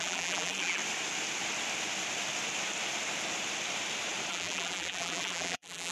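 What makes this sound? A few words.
rain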